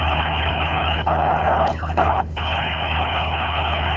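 Icom IC-705 receiver audio: a steady hiss of HF band noise with a low hum underneath. About a second in, the noise swells louder for under a second, then cuts out briefly twice.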